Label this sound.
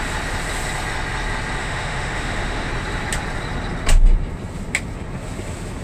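windscreen washer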